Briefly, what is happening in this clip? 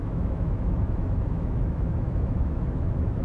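Steady low rumble of a car driving, heard from inside the car: engine and tyre noise, even throughout with no sudden events.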